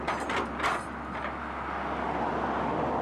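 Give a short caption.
Sumitomo hydraulic excavator's diesel engine running steadily as it digs and dumps soil, with sharp clanks from the bucket and boom linkage now and then.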